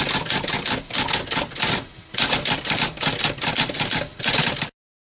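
Typewriter keys being struck in a rapid, uneven run of clacks, several a second, with a brief pause about two seconds in. The typing stops abruptly about five seconds in.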